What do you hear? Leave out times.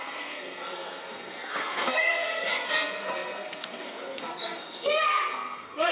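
Bare feet stamping on a hard floor as taekwondo students perform a form.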